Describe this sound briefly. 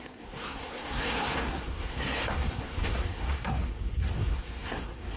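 Handling noises.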